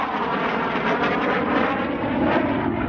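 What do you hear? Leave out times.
Denel Cheetah C fighter's Atar 9K50 turbojet running loud as the jet flies past.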